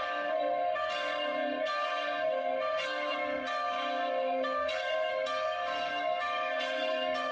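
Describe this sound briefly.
Full peal (plenum) of the Godensholt chapel's church bells, all bells swinging together in a freestanding wooden bell tower. The strokes overlap in a steady, continuous stream of ringing.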